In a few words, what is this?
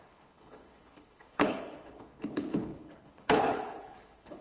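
trim clips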